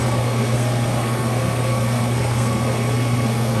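APC Symmetra LX UPS running, a steady low hum with an even hiss of cooling-fan air.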